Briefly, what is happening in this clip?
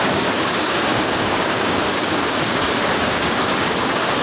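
Creek rapids: water rushing over a low rocky cascade in a steady, unbroken rush.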